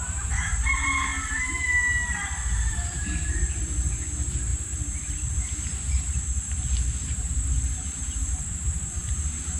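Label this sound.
rooster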